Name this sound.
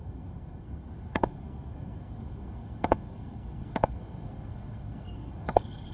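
user interface sound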